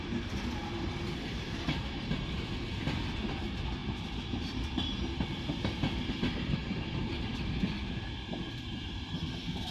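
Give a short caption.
Electric-locomotive-hauled passenger train passing close by: a steady rumble of rolling coaches with a rapid clatter of wheels over rail joints and points.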